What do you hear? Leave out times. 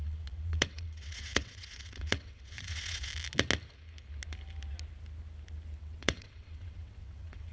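Consumer firework battery firing shot after shot into the sky.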